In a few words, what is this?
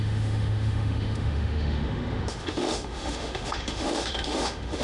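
cookware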